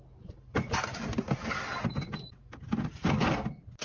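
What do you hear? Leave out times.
Products being unboxed and handled: cardboard boxes and plastic packaging rustling and crinkling in long stretches, between quick clicks and knocks of parts being picked up and set down.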